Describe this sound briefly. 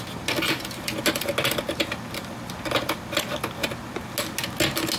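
LEGO plastic bricks clicking as pieces are handled and pressed onto a boat hull: a run of irregular sharp clicks.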